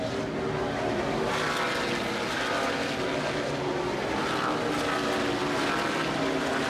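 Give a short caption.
NASCAR Cup Series stock cars' V8 engines running at speed, several overlapping, each dropping in pitch as it goes past.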